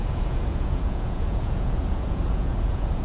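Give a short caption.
Scania R450 articulated lorry on the move: its straight-six diesel engine and road noise running steadily, mostly low in pitch, as heard from the cab.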